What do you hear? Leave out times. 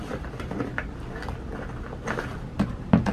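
Packaging rustled and handled by hand while unpacking artificial succulent plants, with irregular sharp clicks and knocks.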